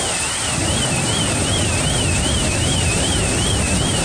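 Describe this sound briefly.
Floodwater rushing and churning past parked cars, a steady heavy wash of noise.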